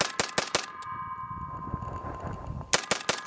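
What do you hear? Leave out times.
FN SCAR 16S rifle firing 5.56 mm rounds in quick strings of several shots, with pauses between them. Hits on steel propane tanks make the tanks ring with a metallic tone that hangs on after each string.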